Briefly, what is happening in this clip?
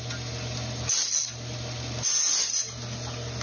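Automatic band-blade sharpener grinding the teeth of a sawmill bandsaw blade.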